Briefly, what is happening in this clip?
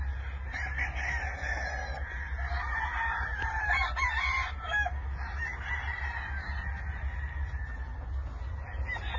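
Many roosters crowing over and after one another, with clucking in between.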